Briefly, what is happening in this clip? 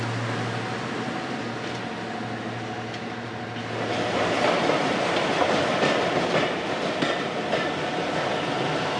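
British Rail Class 55 Deltic locomotive's Napier Deltic two-stroke diesel engines running while the locomotive stands. After a cut, the locomotive passes under power.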